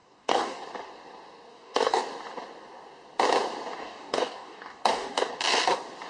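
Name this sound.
firework cake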